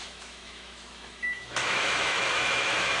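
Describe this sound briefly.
Aerosol can of Easy-Off heavy duty oven cleaner hissing as it is sprayed inside the oven.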